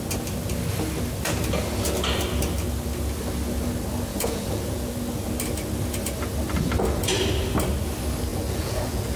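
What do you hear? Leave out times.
Old Hissen AB elevator car travelling in its shaft: a steady low hum and rumble.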